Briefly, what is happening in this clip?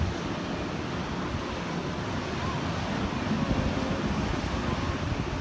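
Wind buffeting the microphone with a gusty low rumble, over the steady wash of ocean surf breaking on the beach.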